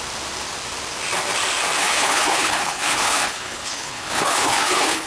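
Pencil scratching along plywood as lines are drawn against a combination square: one long stroke of about two seconds starting a little over a second in, then a shorter stroke near the end.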